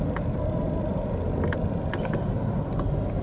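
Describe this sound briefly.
Steering-wheel control buttons clicking as they are pressed to scroll the dashboard display menus.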